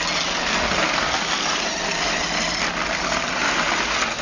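Remote-control toy Ferrari Enzo's electric drive motor and gears whirring as the car drives across asphalt. It is a steady, loud whir that cuts off near the end.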